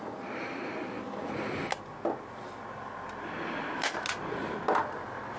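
A handful of sharp clicks from a hand stapler fastening a motorcycle seat cover: two about one and a half seconds in, then three more between three and a half and four and a half seconds in.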